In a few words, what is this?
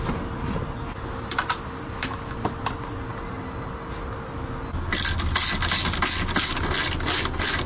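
ratchet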